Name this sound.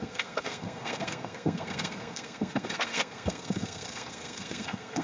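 glue roller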